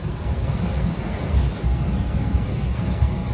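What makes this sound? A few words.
ambient rumble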